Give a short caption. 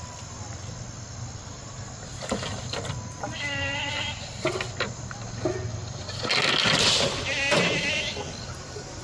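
An animal bleating.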